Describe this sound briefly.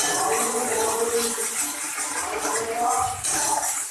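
Flat steel spatula scraping and knocking against a metal kadai while stirring a thick masala paste, with a series of sharp clanks spread irregularly through the stirring.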